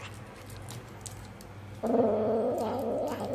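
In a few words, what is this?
cat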